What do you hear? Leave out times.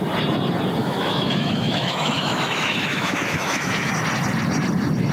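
90 mm WeMoTec Midi Evo electric ducted fan, driven by a HET 700-68 motor in a Sebart Avanti S model jet, whining as the jet flies past.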